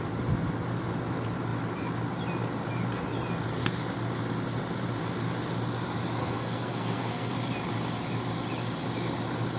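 A steady low mechanical hum of a few fixed tones under a constant hiss, with a brief click about three and a half seconds in.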